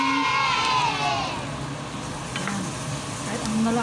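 Minced meat and vegetables sizzling in a frying pan as they are stirred with a spatula, with a couple of light spatula clicks against the pan about halfway through. A voice sounds over the first second or so.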